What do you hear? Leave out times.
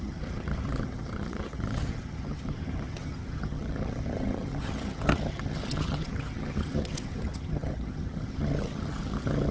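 Domestic cat purring steadily while being petted and scratched under the chin, a sign of contentment.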